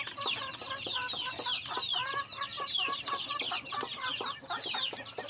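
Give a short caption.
A flock of young chickens peeping nonstop in many short, high, falling chirps while they feed, with lots of sharp pecking ticks.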